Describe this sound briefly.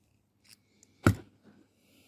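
Close-up handling noises of hand-made bassoon reed work: pliers and cane clicking and knocking, with soft rustles and low bumps.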